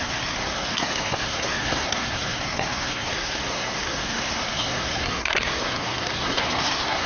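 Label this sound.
engine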